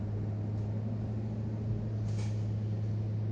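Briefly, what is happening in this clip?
Scania K230UB single-deck city bus heard from inside the cabin while moving: its diesel engine runs, rising and falling in pitch as it pulls away and eases off.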